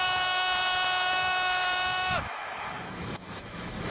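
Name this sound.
horn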